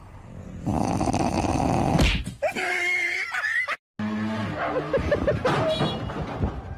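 A dog making a loud, rough, noisy vocal sound about half a second in, followed by a wavering, higher-pitched cry. It cuts off suddenly and gives way to a different scene with shorter pitched calls.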